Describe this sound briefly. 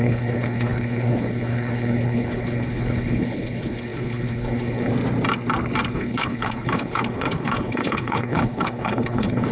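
Ditch Witch mini excavator engine running steadily.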